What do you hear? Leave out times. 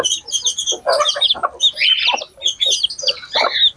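A flock of backyard chickens clucking, with high chirps mixed in; the calls overlap irregularly and never let up.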